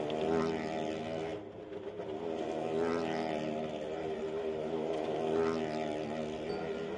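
Motorcycle engine running at steady revs as the bike circles the wooden wall of a well of death. Its note swells and fades about every two and a half seconds as the bike comes round.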